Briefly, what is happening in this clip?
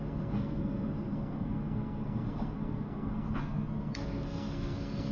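Steady mechanical hum of kitchen equipment, with a few brief rustles and knocks as plastic wrap is pulled off a chicken shawarma cone on a vertical rotisserie.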